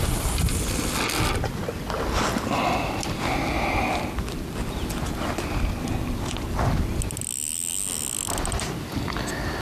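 Fishing rod and spinning reel being handled: scattered clicks and knocks, then, about seven seconds in, a high ratcheting whirr from the reel lasting about a second and a half, as line is cast out and set.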